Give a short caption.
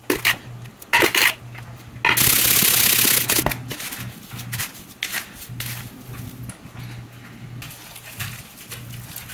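Handling noises of seasoning a pork shoulder by hand: scattered rustles, rubbing and small clicks and taps on a metal sheet pan, over a low steady hum.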